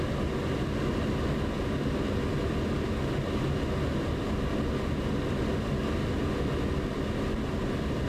Ouistreham, France - Bunker Cloche 2
Through a hole of the "Bunker Cloche", Ouistreham, Normandy, France, Zoom H6
1 May 2016